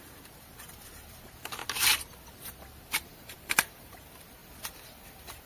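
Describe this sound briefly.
Hands handling a folding plastic drone and fitting its battery.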